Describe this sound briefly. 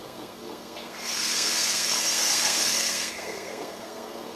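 Vaping on a home-made box mod.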